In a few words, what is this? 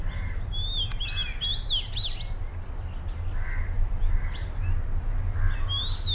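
songbird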